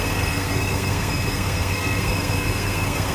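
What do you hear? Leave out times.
Helicopter in flight, heard from inside: a steady low drone from the engine and rotor, with a constant high whine from the turbine.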